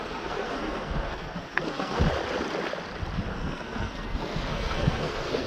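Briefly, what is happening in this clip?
Small waves washing onto the sand in a steady hiss, with wind buffeting the microphone in uneven low gusts.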